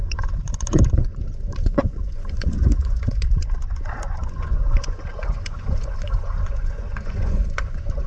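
Underwater sound picked up by an action camera in its housing while freediving in a kelp forest: a steady low rumble of water moving around the housing, with scattered sharp clicks and crackles and a brief knock about half a second in.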